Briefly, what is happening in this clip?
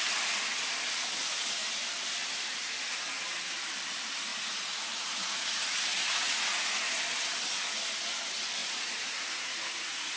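Bachmann HO-scale Gordon model locomotive and coach running fast on the track.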